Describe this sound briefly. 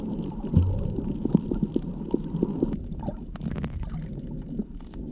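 Muffled underwater sound picked up by a submerged GoPro Hero 7: a low, uneven rumbling and gurgling of water moving around the camera that swells and fades, with a few sharp knocks.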